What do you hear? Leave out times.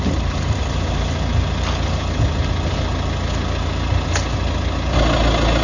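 A vehicle engine idling with a steady low hum, with a few light clicks.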